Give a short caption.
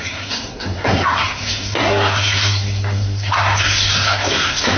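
Water sloshing and splashing in a plastic basin as hands scoop and pour it while bathing a small child, in a series of separate splashes.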